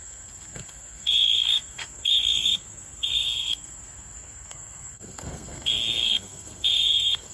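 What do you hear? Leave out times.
Wheelock AS fire alarm horn/strobe's horn beeping in groups of three with a pause between each group, the temporal-three evacuation pattern, still sounding while the burnt unit is in flames.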